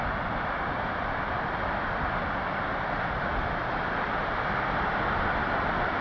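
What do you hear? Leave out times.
Waterfall's steady roar of rushing, falling water, an even rumbling hiss that holds without a break.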